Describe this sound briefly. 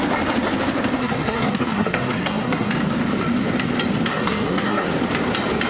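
Train running on rails, its wheels clicking repeatedly over rail joints.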